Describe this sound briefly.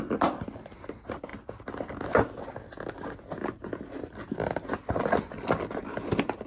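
Packaging of a box of football cards being torn open and crinkled, a busy run of rustling and small crackles.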